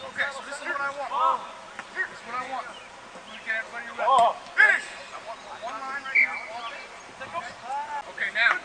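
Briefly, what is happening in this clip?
Men's voices shouting at a distance across an open field, calls and instructions too far off to make out.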